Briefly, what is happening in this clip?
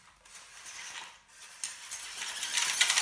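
Loose plastic building bricks clattering and scraping under the wheels of a 6WD RC crawler truck, mixed with the whir of its small 130-size electric motor and plastic gears, a motor too small for the truck.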